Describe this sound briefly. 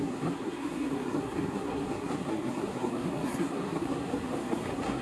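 Caterpillar hydraulic excavator's diesel engine running steadily, with a few sharp clicks scattered through.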